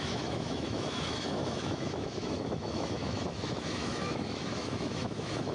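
Jet airliner engines running, a steady loud rumble and rush of noise.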